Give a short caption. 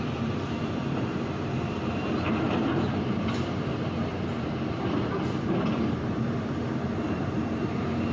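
Steady mechanical rumble of engines.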